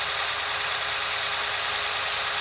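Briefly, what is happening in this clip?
An engine running steadily at idle.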